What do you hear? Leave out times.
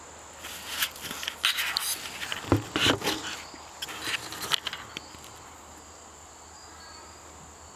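Insects, crickets by the sound, trilling steadily on a high note.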